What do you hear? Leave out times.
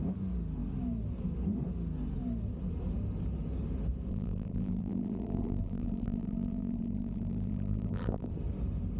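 The 1960 Ferrari 250 GT Drogo's V12, heard from inside the cabin while driving.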